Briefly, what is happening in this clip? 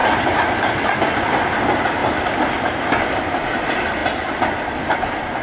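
A steam-hauled goods train's wagons rolling past, their wheels giving a clickety-clack over the track with scattered sharper clicks.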